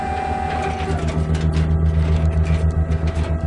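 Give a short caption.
Fast, even, pulsing low mechanical hum of automated laboratory machinery and robotic arms.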